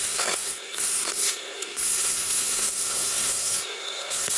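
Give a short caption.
A metal-cutting tool cutting into the rusted rear frame rail of a 1958 VW bus, making repeated bursts of harsh hissing with short pauses between cuts and two sharp clicks. Something inside the frame tube is sizzling from the cut.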